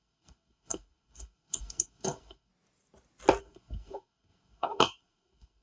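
Needle-nose pliers prying apart a disposable vape pen: a string of irregular clicks, knocks and scrapes of plastic and metal as the end cap and casing are worked off. The sharpest clicks fall a little past the middle.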